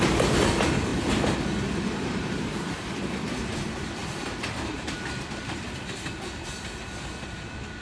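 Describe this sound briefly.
Loaded grain train's cars rolling past, with a heavy rumble and wheels clattering over rail joints.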